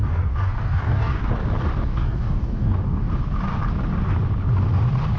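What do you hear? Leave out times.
Wind buffeting the microphone during a downhill ski run: a loud, steady low rumble with a rushing hiss over it.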